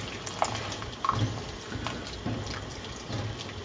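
Cornflour slurry poured from a small bowl into a pan of simmering gravy: faint dripping and bubbling, with a few small clicks.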